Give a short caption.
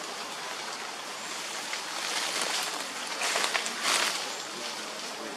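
Steady outdoor forest background hiss.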